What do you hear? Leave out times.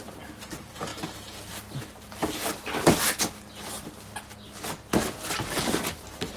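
A Great Dane moving about on a dog bed and the porch deck and grabbing a plush toy in its mouth: irregular short knocks and scuffs over a faint steady hum.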